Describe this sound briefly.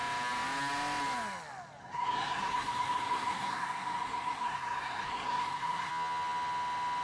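Small electric motor of a radio-controlled boat whining under throttle.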